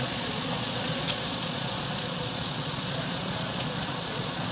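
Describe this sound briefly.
Minced garlic sizzling in hot oil in a pan: a steady frying hiss with occasional small pops.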